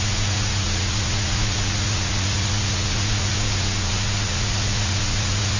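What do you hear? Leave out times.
Steady electrical hum in several even tones under a constant hiss: the background noise of the recording, with no speech over it.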